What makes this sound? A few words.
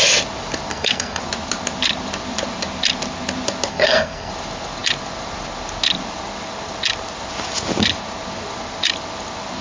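ticking and chewing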